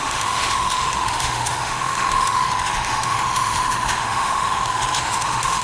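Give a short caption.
HO scale model train running on its track, heard close up from a camera riding on it: a steady electric-motor whine that drifts slightly in pitch, over fine clicking and rattling of wheels on the rails.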